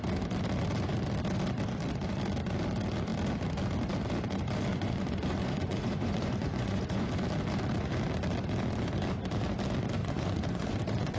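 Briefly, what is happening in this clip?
Massed aerial rockets (voladores) launching and bursting all at once, their overlapping bangs and whooshes merging into one unbroken, very loud din with no gaps.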